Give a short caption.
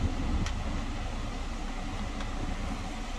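Kia Bongo 3 truck idling, heard inside the cab as a steady low hum, while dashboard buttons on the audio unit and the climate controls click several times.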